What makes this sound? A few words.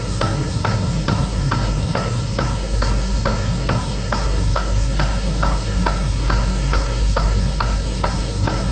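metronome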